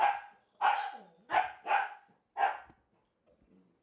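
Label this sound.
dog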